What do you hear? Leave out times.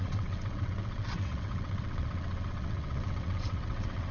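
Small boat's outboard motor idling steadily at low speed while the boat is eased into its berth, with a few sharp clicks over the hum.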